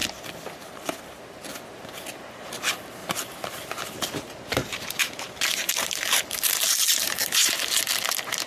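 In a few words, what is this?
card pack wrapper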